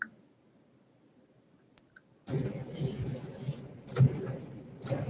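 A few sharp clicks in near silence; about halfway in, a webinar microphone is unmuted and its faint room noise comes in, with two louder clicks over it.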